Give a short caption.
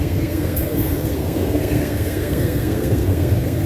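Double-stack intermodal freight train rolling past: the steady low rumble of loaded well cars' steel wheels on the rails.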